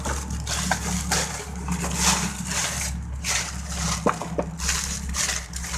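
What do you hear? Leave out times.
Plastic mailer bag and black plastic wrapping crinkling and rustling in repeated bursts as they are pulled open and off a cardboard box.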